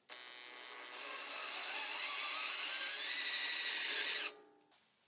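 Drill driving a self-tapping screw into the patio heater's metal base, the motor whine rising in pitch and loudness for about four seconds before it stops.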